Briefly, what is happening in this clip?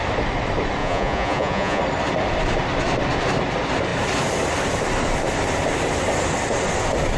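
Long freight train of empty wagons rolling steadily past on the track, wheels running over the rails.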